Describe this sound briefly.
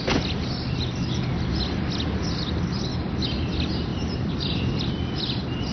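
Birds chirping and twittering over a steady low outdoor hum.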